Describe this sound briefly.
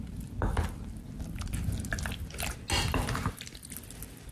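Metal spoon mixing wet marinated chicken strips and corn flour in a glass bowl: faint squelching.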